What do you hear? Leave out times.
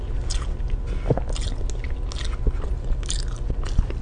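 Close-miked chewing and biting of a person eating chicken adobo by hand, a run of many short sharp clicks and crunchy bites over a steady low hum.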